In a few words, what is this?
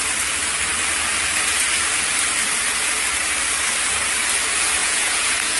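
rain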